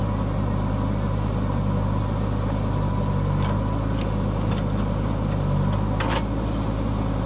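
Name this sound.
backhoe loader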